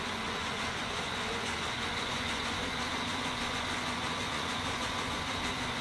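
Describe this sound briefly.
A vehicle ferry's engine idling with a steady, unchanging drone and hum.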